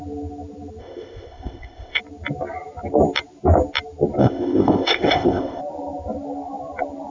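Footsteps on the wooden planks of a boardwalk: a run of uneven knocks and thuds from about two seconds in to about five and a half seconds, over a faint steady hum.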